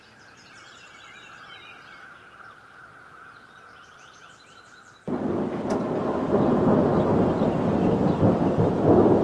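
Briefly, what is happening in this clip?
A wild turkey tom gobbling a few times among chirping songbirds.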